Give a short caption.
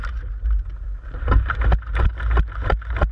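DJI Phantom quadcopter's motors and propellers running at speed with a rapid, even chopping.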